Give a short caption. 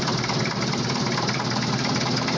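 Freshly rebuilt 1991 Daihatsu Taft GT diesel engine running at idle with a fast, even diesel clatter as it warms up after its first start.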